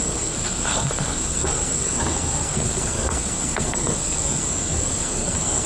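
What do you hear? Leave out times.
A steady high-pitched insect drone.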